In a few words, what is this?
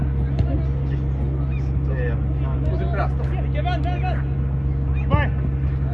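shouting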